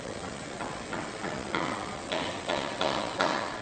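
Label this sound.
knocking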